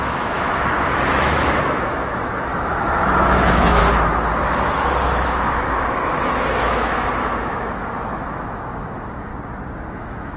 cars, trucks, passenger and freight train passing by
the city, the country & me: march 5, 2013
5 March 2013, ~16:00